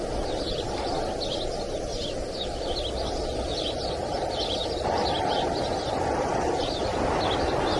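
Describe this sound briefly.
Crows cawing in a quick, continuous run of calls over a steady high tone.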